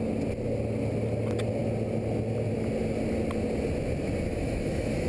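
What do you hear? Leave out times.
Loud, steady engine and propeller drone heard inside the cabin of a skydiving jump plane in flight.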